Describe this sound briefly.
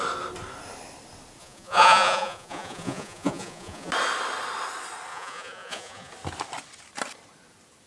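A man breathing heavily.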